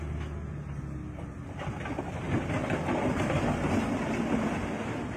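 Dump truck engine running steadily while its raised bed tips out a load of crushed stone. From about two seconds in, the rocks sliding off the bed and crashing onto the pile make a loud, rushing clatter that drowns out the engine.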